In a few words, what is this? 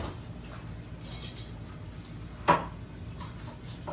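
kitchen clatter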